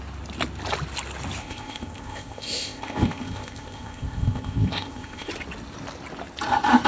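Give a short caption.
Knocks, thuds and rustling of bags and gear being loaded into a rigid inflatable boat.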